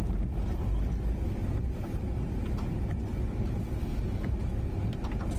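Car cabin noise while driving on a wet, rain-soaked road: a steady low rumble of tyres and engine, with a few faint scattered ticks.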